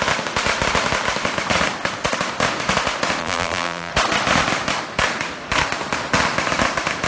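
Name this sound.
firecrackers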